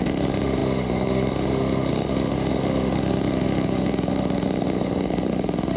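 The 55cc two-stroke gasoline engine of a large RC model airplane, just started by flipping the propeller, runs steadily. Its pitch dips briefly about a second in.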